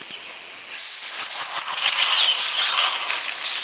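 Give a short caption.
Partly built Tich model steam locomotive chassis running on compressed air: a rapid, hissing puffing of air exhausting from its cylinders.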